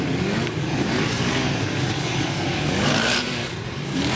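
Small dirt bike and quad engines running and revving, their pitch rising and falling as the riders ride across sand.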